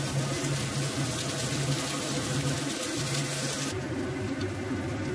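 Soup boiling hard in a lidded pot: a steady bubbling hiss that cuts off abruptly about three and a half seconds in.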